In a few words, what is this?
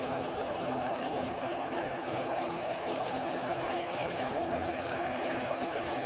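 airplane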